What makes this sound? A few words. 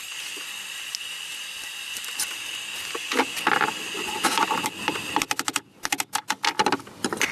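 angle grinder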